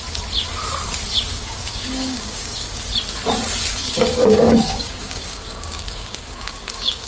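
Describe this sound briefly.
Small birds chirping faintly with short, high, repeated calls.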